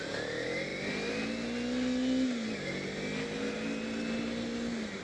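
Kawasaki Ninja 300's parallel-twin engine pulling the bike away under acceleration. The revs climb, dip with an upshift about two and a half seconds in, then climb again and dip with another shift near the end.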